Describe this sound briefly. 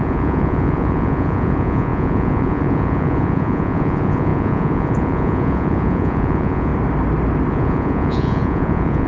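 Steady cabin noise of an Airbus A321neo in flight, heard inside the cabin: an even drone of jet engines and rushing air, with a few faint steady low hums.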